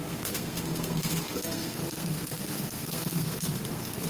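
A bird cooing softly in short low phrases, over the faint crackle of food on a hot grill that gives irregular sharp pops.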